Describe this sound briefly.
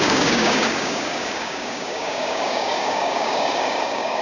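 LMS Royal Scot class 4-6-0 steam locomotive 46100 Royal Scot running through the station with its train.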